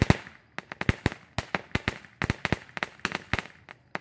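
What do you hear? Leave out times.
Cracker Barrel ground firework crackling: rapid volleys of sharp cracks and pops in dense clusters.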